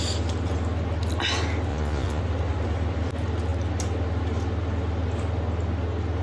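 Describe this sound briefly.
Fingers mixing rice and fish curry on a metal plate, with scattered soft squelches and small clicks of hand eating, over a steady low hum that is the loudest sound throughout.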